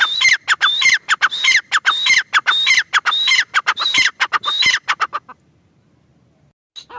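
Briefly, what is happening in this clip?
Grey francolin calling.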